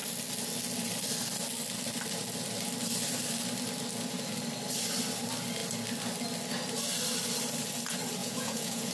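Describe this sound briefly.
Semolina batter dropped into the hot oiled cups of an appe pan, sizzling in the oil.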